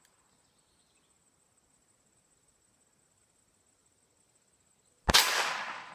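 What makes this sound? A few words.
revolver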